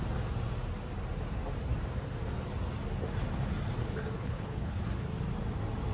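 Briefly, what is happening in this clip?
Steady low rumble of a moving double-decker bus heard from its upper deck: engine and road noise mixed with passing traffic, with a faint steady hum throughout.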